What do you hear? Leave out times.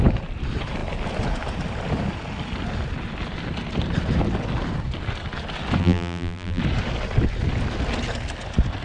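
Wind buffeting the camera microphone as a mountain bike rolls fast down a dirt and gravel trail, its tyres crunching and the bike rattling, with occasional sharp knocks over bumps.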